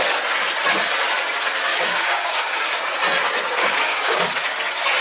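Chicken and sliced onion sizzling in a pot while a spatula stirs them, with several short scrapes and knocks of the spatula against the pot.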